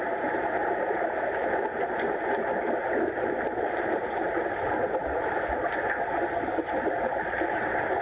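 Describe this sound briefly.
Steady, muffled underwater noise of a swimming pool, picked up by a submerged camera, with a few faint ticks.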